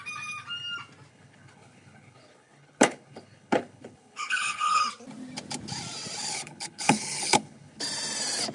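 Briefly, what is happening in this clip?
Scattered knocks and clicks of workshop handwork, with a couple of short squeaks.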